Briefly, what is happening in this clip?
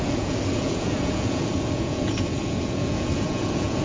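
Steady airliner cabin noise on the approach to landing: a low rumble from the engines and air rushing past the fuselage, heard from inside the cabin, with a faint steady high tone over it.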